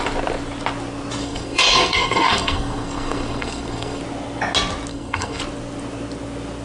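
Stainless metal tongs clinking and scraping against a cast-iron Dutch oven and a plate as braised chicken thighs are lifted out, in a few scattered clinks. The loudest clatter comes about one and a half seconds in and a smaller group about four and a half seconds in.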